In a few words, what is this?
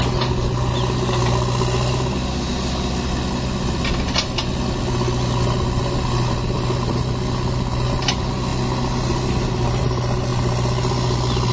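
diesel engine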